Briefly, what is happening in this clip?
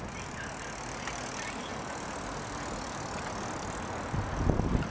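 Outdoor background noise.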